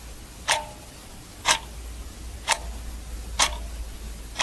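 Clock ticking steadily about once a second, five sharp ticks, some with a faint brief ring, over near silence.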